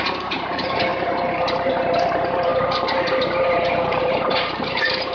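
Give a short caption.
IMT 539 tractor's diesel engine running at a steady note under load, pulling a Rau seedbed cultivator through tilled soil, heard from the driver's seat. Irregular rattles and clanks come from the harrow's tines and frame.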